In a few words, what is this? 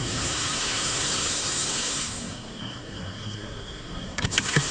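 gas torch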